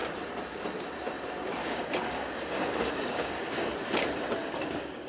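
Narrow-gauge railway passenger coaches rolling past at close range: a steady rumble of wheels on the track with a few sharp clicks over the rail joints, the loudest about three and a half seconds in. The sound stops abruptly near the end.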